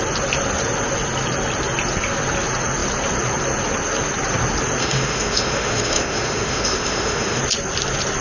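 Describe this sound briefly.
Live crabs being rinsed by hand in a plastic basin of water and dropped into a plastic basket: light water dripping and splashing, with a few sharp clicks as crabs land on the plastic. A steady high whine runs underneath.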